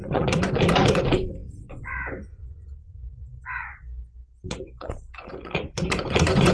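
Domestic sewing machine stitching in two short bursts of rapid needle clicking, each about a second long, one near the start and one near the end. A few slow separate stitches come just before the second burst.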